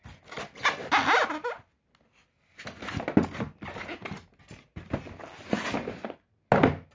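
A cardboard box being dragged out of a tight expanded-polystyrene foam shipping box, the foam rubbing and squeaking against it in about four scraping spells of a second or two each.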